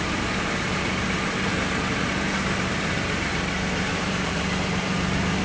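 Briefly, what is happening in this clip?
A 2019 Volkswagen Golf's 1.0 TSI three-cylinder turbo petrol engine idling with a steady low hum.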